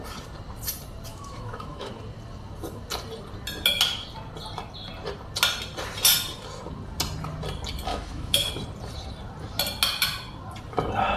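Someone eating rice vermicelli noodles: slurping and chewing, with a metal fork and spoon clinking and scraping against a plate. Several sharp clinks; the loudest come about three and a half and five and a half seconds in.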